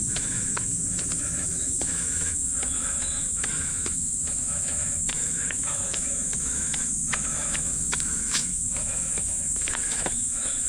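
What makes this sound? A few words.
footsteps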